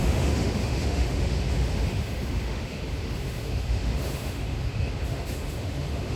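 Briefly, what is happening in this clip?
Freight train of autorack cars rolling past: a steady rumble of steel wheels on rail.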